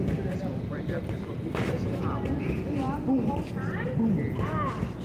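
Boxing gloves landing punches: one sharp smack about one and a half seconds in and a few lighter taps, with faint voices in the background.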